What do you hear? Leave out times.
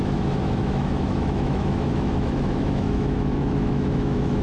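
Bass boat's outboard motor running steadily at speed.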